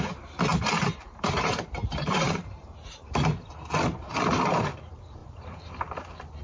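A long-handled garden tool scraping and digging through compost in a wheelbarrow: about half a dozen rough strokes, one every half second to second, stopping about five seconds in.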